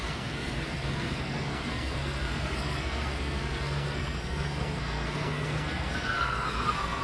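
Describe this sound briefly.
Road traffic at close range: car and light-truck engines idling and creeping, a steady low rumble with a haze of traffic noise.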